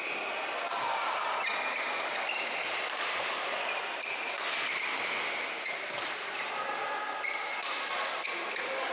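Badminton rally: sharp cracks of rackets striking the shuttlecock every second or two, the loudest about four and a half seconds in, with court shoes squeaking on the floor and voices in the background.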